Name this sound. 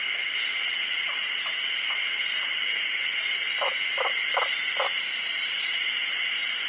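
frog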